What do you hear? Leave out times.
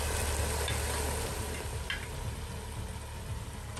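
Chicken and onion masala sizzling in oil in a pan. Three sharp clinks.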